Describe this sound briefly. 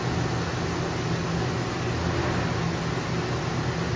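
Steady hum and drone of factory machinery in a robotic production cell, with no change in level.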